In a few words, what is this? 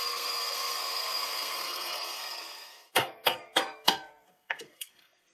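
cordless drill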